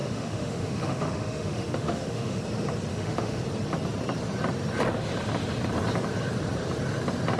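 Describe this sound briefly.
Tsukuba Express electric train running at speed, heard from inside the driver's cab: a steady rumble of wheels on rail.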